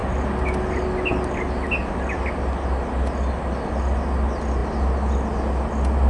景美村, Sioulin Township - Traveling by train
Traveling by train, Birdsong sound, The weather is very hot, Small village, Traffic Sound
Zoom H2n MS+XY